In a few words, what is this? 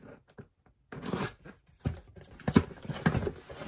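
cardboard box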